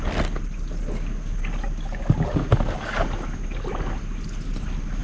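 Canoe paddle strokes in river water, with irregular splashes and a sharp knock near the end.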